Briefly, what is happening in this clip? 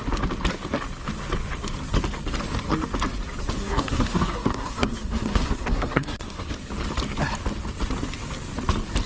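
Nukeproof Mega 290 downhill mountain bike riding fast down a dirt trail: tyres rolling over dirt and rocks, with constant rattling and clicking from the chain and frame over bumps, under a steady low rumble.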